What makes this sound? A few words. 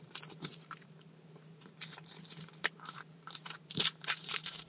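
plastic packaging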